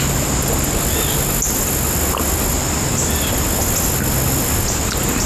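Crickets chirring steadily and high-pitched in the background, over a faint low hum, with a few faint ticks.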